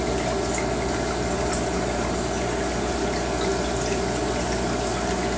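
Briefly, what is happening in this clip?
Aquarium water trickling and bubbling steadily, as from the tank's air-driven filtration, with a steady hum underneath.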